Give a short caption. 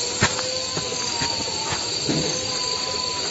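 Insects droning steadily in a high-pitched chorus.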